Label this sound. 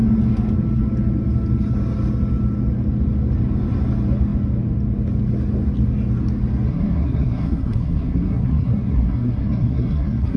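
rumble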